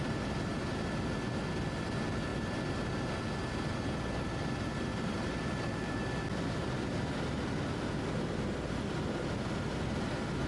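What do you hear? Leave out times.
Tour helicopter in flight, heard from inside the cabin: a steady drone of engine and rotor.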